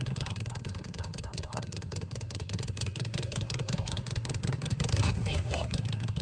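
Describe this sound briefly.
Harley-Davidson V-twin engine running, with the throttle opened into a few swells of revving.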